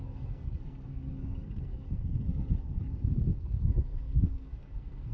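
Water sloshing and lapping against a small fishing boat's hull as it moves slowly, with the low steady hum of the boat's motor in the first couple of seconds.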